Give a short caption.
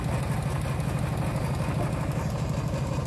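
Homemade engine-driven bandsaw mill running steadily, its blade ripping a dry acacia log lengthwise into planks, with a few sharp knocks along the way.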